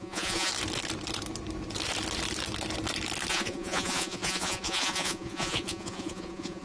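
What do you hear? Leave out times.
Plastic candy wrappers crinkling and rustling in irregular bursts as hands open lollipops.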